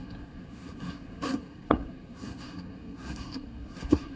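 Kitchen knife cutting pieces of fish on a cutting board: two sharp knocks of the blade meeting the board, about two seconds apart, with fainter scraping of the blade between.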